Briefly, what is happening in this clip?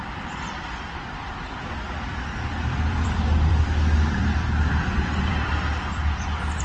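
Steady road-traffic noise.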